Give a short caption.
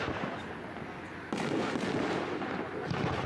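Professional fireworks display.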